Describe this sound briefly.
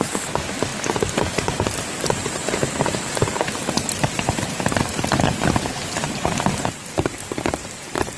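Steady rain falling on puddles and leaves, a dense patter of drops.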